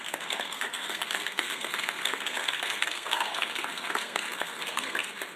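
Spectators applauding, many hands clapping together.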